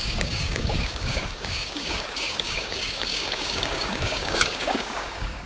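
Wind rumbling on the microphone, with scattered small clicks and a faint high steady tone in the middle of the stretch.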